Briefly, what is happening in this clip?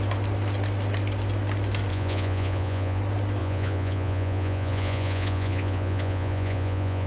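Steady low electrical hum of aquarium equipment such as pumps, with scattered faint clicks and ticks.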